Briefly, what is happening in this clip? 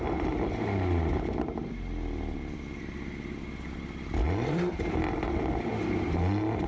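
BMW M240i's turbocharged 3.0-litre straight-six revving again and again through a Powervalve Rev III cat-back exhaust.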